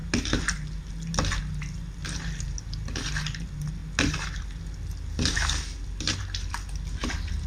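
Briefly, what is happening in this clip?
Raw peeled shrimp squeezed and rubbed by hand in water in a plastic bowl: irregular wet squelches and small splashes, over a faint low hum.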